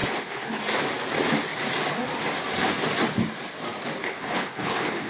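Black plastic trash bag rustling and crinkling as someone hidden inside it moves, with irregular crackles and a few soft knocks.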